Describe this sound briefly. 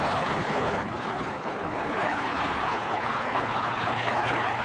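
Continuous road traffic: lorries, vans and cars passing on a fast dual carriageway, giving steady tyre noise and diesel engine drone.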